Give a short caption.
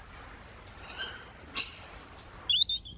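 Rainbow lorikeet giving about six short, separate calls at irregular intervals.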